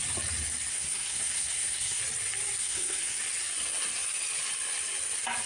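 Chopped onions sizzling steadily in hot oil in a steel kadai, just added. A single knock near the end.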